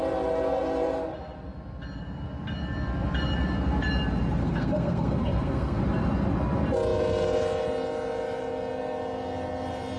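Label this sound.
train horn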